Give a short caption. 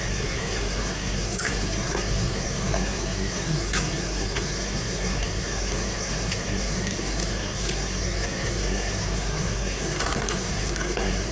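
A few scattered sharp clicks from a plastic ice cube tray being handled over a steel sink.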